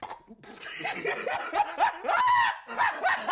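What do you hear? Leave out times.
A man laughing loudly and at length, in quick pulses with the pitch rising and falling.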